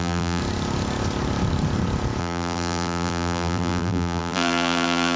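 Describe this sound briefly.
Fire engine's motor running its pump steadily, a constant mechanical drone with several steady tones.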